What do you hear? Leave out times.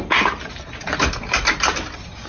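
Scattered metallic clicks and knocks of hand tools and engine parts being handled and worked on an engine's front accessory brackets.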